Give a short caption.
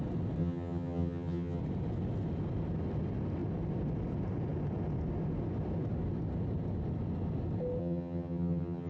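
Jet airliner at takeoff heard from inside the cabin: a loud, steady rumble of the engines and airframe as the plane leaves the runway and climbs.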